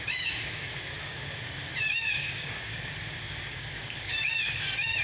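Baby long-tailed macaque giving short, high-pitched, wavering squeals, four times, over a steady high hiss of forest insects.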